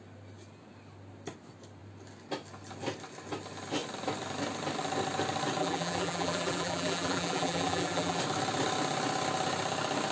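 Sewing machine stitching a seam through the cloth, with a few clicks at first and then running steadily at speed from about three and a half seconds in.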